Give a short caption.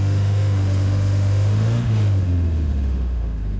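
A vehicle engine revving hard while a Volkswagen bus stuck in sand is towed out on a strap.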